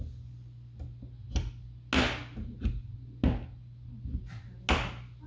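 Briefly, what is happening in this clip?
Cloth rubbing and scuffing over a stove's stainless control panel while the metal knobs are handled.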